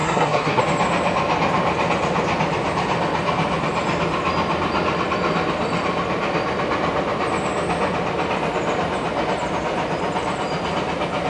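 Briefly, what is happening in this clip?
Puffing Billy narrow-gauge steam train running away into the distance, its steady noise slowly fading.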